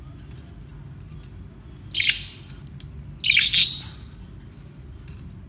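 Budgerigar calls: a short, loud burst of scratchy chirping about two seconds in, and a longer one about a second later, over faint background chirps.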